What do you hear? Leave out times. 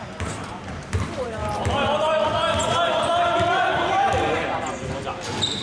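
A basketball bouncing on a hardwood gym floor, each bounce echoing in the large hall.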